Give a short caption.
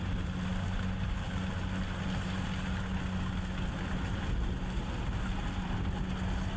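Kubota DC108X combine harvester's diesel engine running steadily at working speed, a constant hum with a loud rushing noise over it.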